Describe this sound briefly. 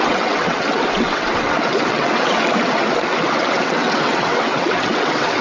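River water flowing: a steady rush.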